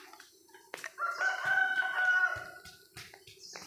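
A rooster crowing once, a single call of about two seconds starting about a second in, with light footsteps on a dirt path around it.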